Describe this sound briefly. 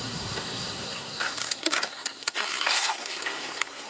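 Steady chorus of crickets trilling at several high pitches.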